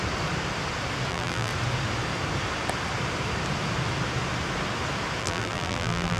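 Steady outdoor wind noise and hiss, with a low rumble that eases off and swells again near the end, and a couple of faint ticks.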